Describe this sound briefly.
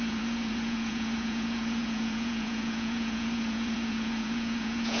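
Room tone: a steady low hum with faint hiss, unchanging throughout.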